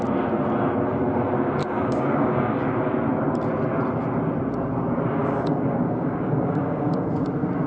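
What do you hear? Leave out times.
Twin rear-mounted Honeywell TFE731 turbofans of a Hawker 900XP business jet climbing out after takeoff.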